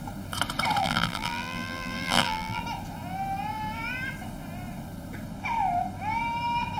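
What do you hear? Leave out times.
A baby crying in a series of wavering wails.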